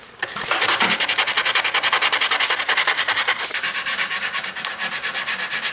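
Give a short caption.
Hand tool rasping along a hackberry bow limb in quick, continuous strokes.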